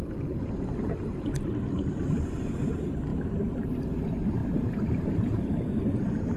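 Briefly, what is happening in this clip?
Bathwater heard with the microphone submerged: a muffled, steady low rumble, as ears under water hear it.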